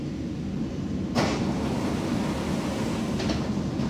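Interior of an Alstom Citadis 302 tram at a stop: a steady low hum from the tram, with a sudden hiss about one and a half seconds in as the passenger doors close, a fainter one a little later, and another sharp hiss right at the end.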